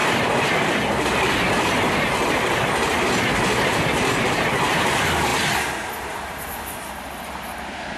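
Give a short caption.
Shatabdi Express hauled by a WAP-5 electric locomotive running through at about 150 km/h.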